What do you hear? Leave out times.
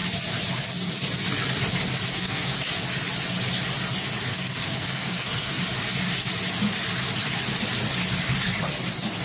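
Thin stream of water running steadily from a faucet into a sink basin, with a few brief splashes.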